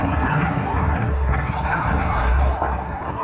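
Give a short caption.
Tractor diesel engine running hard under load, pulling a trolley loaded with bricks whose rear wheel is dug into soft ground.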